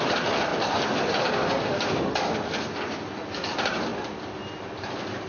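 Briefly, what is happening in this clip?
Heavy truck-and-trailer machinery running.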